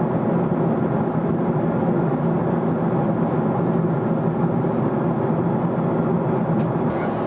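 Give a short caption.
Steady cabin drone of a Boeing 777-200ER at cruise: GE90 turbofan and airflow noise heard inside the passenger cabin.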